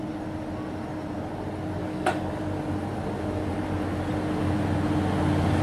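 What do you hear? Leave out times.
Vehicle engines running outdoors.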